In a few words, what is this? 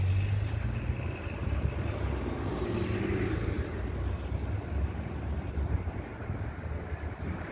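bus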